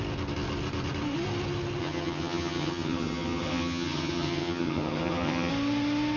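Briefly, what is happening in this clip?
Audi drag car's engine heard from inside the cabin at full throttle.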